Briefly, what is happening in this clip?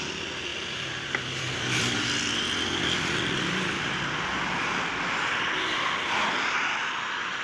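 Road traffic.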